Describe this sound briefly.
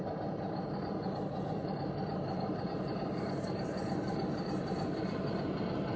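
Steady, even engine-like idling rumble with no revs or changes.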